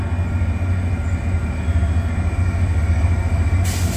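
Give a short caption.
Caltrain F40PH diesel-electric locomotive pulling into the platform, its diesel engine droning steadily.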